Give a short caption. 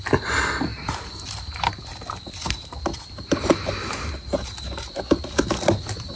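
Scattered light clicks and knocks of hands working on a Westinghouse 2500 W portable generator and handling its plastic side cover.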